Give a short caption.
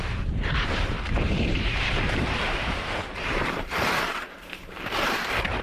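Skis scraping over hard, bumpy snow in a series of short turns, with a surge of scraping at each turn, over wind rumbling on the microphone.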